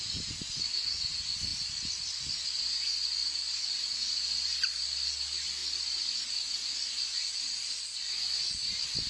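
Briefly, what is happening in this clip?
Insects chirring in a steady, high-pitched chorus, with a few low rumbles underneath.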